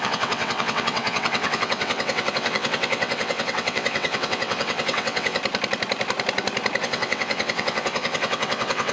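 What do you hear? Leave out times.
Rice mill machinery running with a fast, even, steady clatter.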